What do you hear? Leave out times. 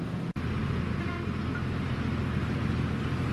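Fire engine's diesel engine running steadily at close range, a loud even drone with a low hum.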